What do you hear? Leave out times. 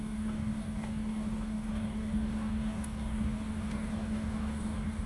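A vehicle running: a steady low rumble with a constant hum that does not change.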